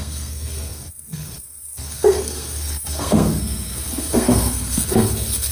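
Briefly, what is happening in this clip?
Kitchen clatter: a series of knocks and clanks of pots and utensils, each ringing briefly, over a low steady hum.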